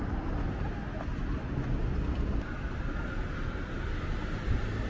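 City street ambience at night: a steady rumble of road traffic.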